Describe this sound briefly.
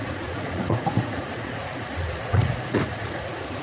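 Short, sharp knocks and clicks of a plastic LED bulb body, its diffuser dome and hand tools being handled and set down on a wooden tabletop.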